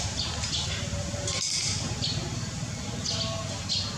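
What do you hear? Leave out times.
Short, high bird chirps from the surrounding trees, coming irregularly.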